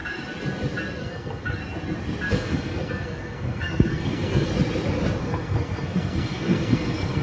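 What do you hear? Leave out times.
GO Transit commuter train moving through the station: a steady rumble.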